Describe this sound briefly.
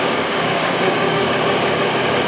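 Radio-controlled model construction machines running: a steady engine-like drone mixed with motor whine whose pitch shifts up and down from time to time.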